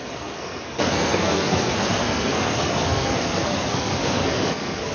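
Rushing water of a rocky stream: a steady hiss that jumps abruptly louder about a second in and drops back down just as abruptly near the end.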